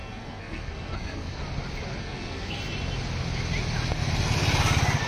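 Street traffic: a vehicle engine passes close by, building to its loudest about four and a half seconds in, with a short horn toot about two and a half seconds in.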